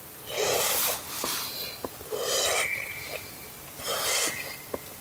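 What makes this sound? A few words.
breathing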